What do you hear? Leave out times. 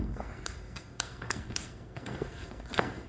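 Handling sounds by hand at a stopped drill press and its wooden workpiece.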